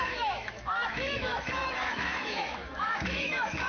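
A crowd of striking workers on a picket line shouting together, many loud voices overlapping.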